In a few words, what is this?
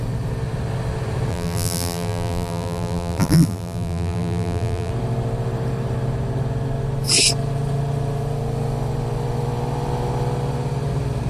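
motorcycle engine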